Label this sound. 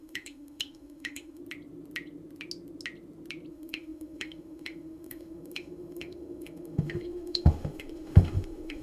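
dripping water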